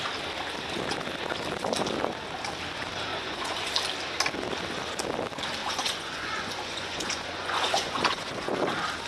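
Water splashing, trickling and dripping around a kayak as it is paddled along, with irregular small splashes from the paddle blades.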